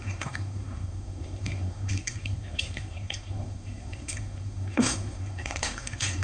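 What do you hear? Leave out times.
Cats eating treats out of a hand at close range.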